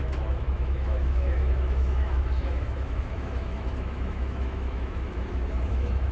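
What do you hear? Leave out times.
Steady low rumble of a tour boat's engine, heard inside the passenger cabin, with other passengers talking in the background.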